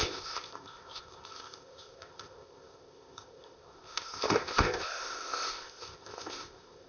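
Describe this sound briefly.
Small handling sounds at a tabletop.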